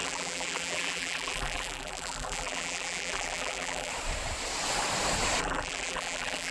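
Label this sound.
sea waves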